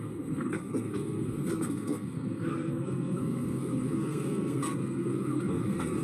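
A motor vehicle's engine running close by, a steady low rumble with no break.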